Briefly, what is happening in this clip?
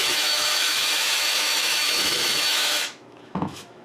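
Cordless drill boring a hole into an MDF pattern disc.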